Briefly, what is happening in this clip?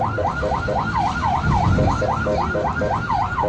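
An ambulance siren heard from inside the cab of a 2015 Fiat Ducato ambulance, over the van's engine and road noise.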